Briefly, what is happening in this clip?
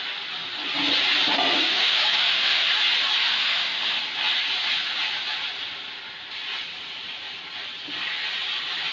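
Chicken 65 sizzling in a kadai over a high gas flame just after the sauces go in, with a spatula stirring and knocking against the pan a few times.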